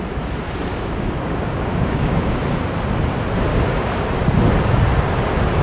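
Ocean swell surging and breaking over the rocks, foaming white water washing steadily through the gaps. Wind rumbling on the microphone builds near the end.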